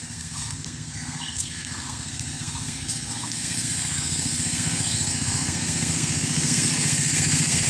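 A small vehicle engine running with a steady pulse, growing steadily louder as it approaches. A few faint short chirps sound in the first few seconds.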